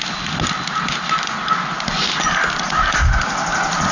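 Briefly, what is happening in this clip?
Wood fire crackling in a metal fire pit.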